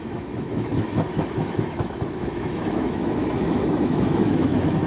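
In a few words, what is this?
passing train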